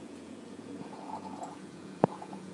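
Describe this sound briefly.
Water in a siphon coffee maker bubbling and gurgling softly and irregularly as large bubbles rise into the upper chamber, over a steady low rush.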